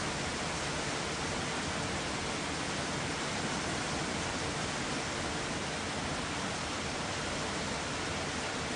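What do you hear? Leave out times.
Steady rain falling, a dense even hiss that holds the same level throughout.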